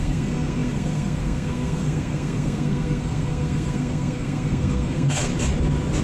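Passenger train running slowly, heard from inside the carriage as a steady low rumble, with a couple of brief noises about five seconds in.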